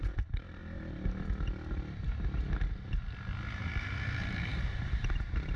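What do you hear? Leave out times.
Motorcycle engine running continuously, its speed rising and falling, with some clattering.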